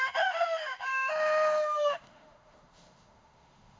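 A rooster crowing once: a cock-a-doodle-doo of about two seconds, broken into short notes and ending in a long held note that cuts off.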